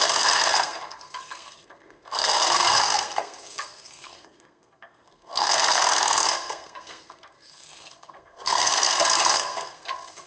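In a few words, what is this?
chain hoist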